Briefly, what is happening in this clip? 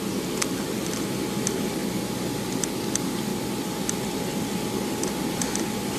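Steady hiss of room tone with a faint high whine, broken by a few faint scattered ticks from a cellophane-wrapped sticker sheet being handled.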